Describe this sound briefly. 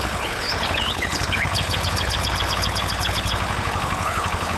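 A small engine running with a steady rapid chugging.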